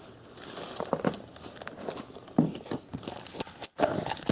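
Handling and movement noises as a person shifts forward in her seat toward the camera: rustling with several sharp knocks and clicks. The loudest knock comes about two and a half seconds in, and more knocks come near the end.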